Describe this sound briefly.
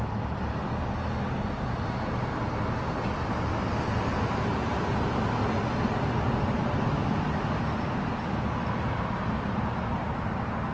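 Light road traffic: a steady low hum under the hiss of cars.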